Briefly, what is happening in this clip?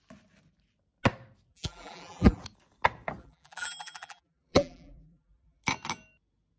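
A string of short, separate handling sounds with silent gaps between them: clinks, knocks and taps of shellfish, pottery and dishes.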